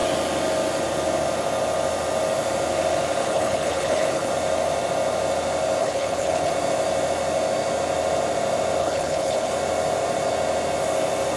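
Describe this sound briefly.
Record Power Coronet Herald wood lathe's motor spinning up.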